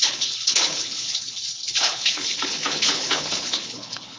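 Water spraying from a garden hose and splashing onto the dog and the kennel cage, in uneven gushes; the spray eases off near the end.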